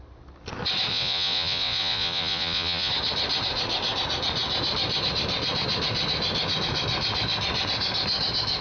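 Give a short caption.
Märklin model train rolling along its track, heard from a wagon it is pulling: a steady close-up rattle of wheels on rails with a high whir.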